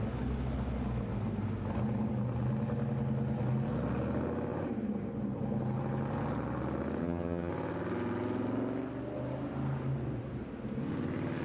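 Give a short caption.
Car engines in street traffic: engines revving and accelerating, their pitch rising over several stretches.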